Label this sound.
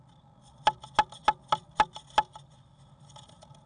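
bird tapping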